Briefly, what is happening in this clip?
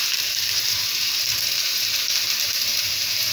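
Red lentil and chickpea flour fritters sizzling and crackling in hot oil in the cups of a cavity pan, with a few light knocks.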